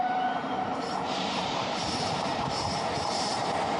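Train horn sounding one held note that ends about half a second in, then the rush and rumble of an approaching electric passenger train growing slowly louder, with a hiss on top from about a second in.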